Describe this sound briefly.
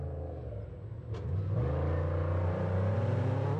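Race engines of a methanol-burning sandrail and an Ultra4 Jeep Wrangler at full throttle.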